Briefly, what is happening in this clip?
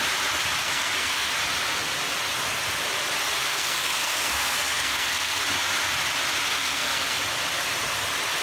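Lionel post-war #2037 steam locomotive and its train running fast on three-rail O-gauge track, a steady rushing of wheels and motor.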